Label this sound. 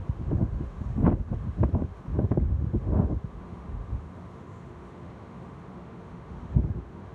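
wind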